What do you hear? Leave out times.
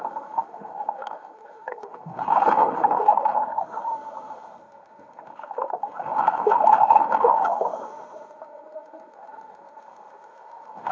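Scuba diver's regulator breathing heard underwater.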